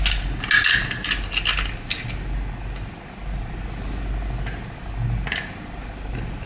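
Hard 3D-printed plastic toy parts clicking and clacking together as they are handled and fitted by hand. A quick run of clicks comes in the first two seconds, then one more click later on.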